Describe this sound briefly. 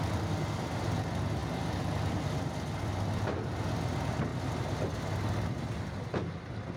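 Heavy diesel construction machinery running steadily, a loud low engine drone.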